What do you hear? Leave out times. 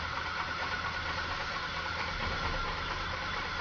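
Graco airless paint sprayer gun spraying paint in a steady, continuous hiss of atomised paint from the tip.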